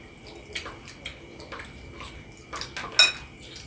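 A spoon scraping and tapping in a bowl of soup, with a few small clicks and one louder ringing clink against the bowl about three seconds in.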